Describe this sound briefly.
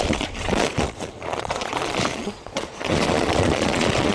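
Plastic bags of garden mulch and mushroom compost crinkling and rustling as they are handled.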